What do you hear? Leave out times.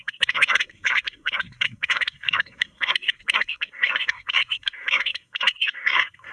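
Common quail (batair) calling.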